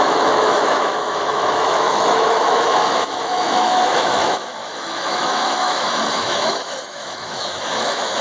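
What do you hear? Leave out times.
Harbor Freight power sheet metal shear running as it cuts through sheet metal.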